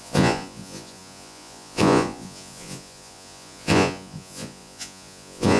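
A small block of moist clay slapped down onto a tabletop during wedging, with four dull thumps spaced about a second and a half to two seconds apart. This repeated slamming mixes the clay and drives out air pockets.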